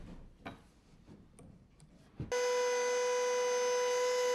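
Soft knocks of a board being set down, then, about two and a half seconds in, a table-mounted Makita router suddenly sounds a loud, steady high whine as the board is fed past the bit to cut a shallow groove.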